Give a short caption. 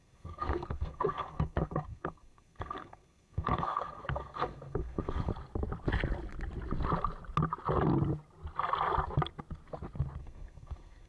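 Sea water splashing and sloshing around a camera held at the surface by a swimmer, in irregular bursts with sharp knocks as it moves in and out of the water.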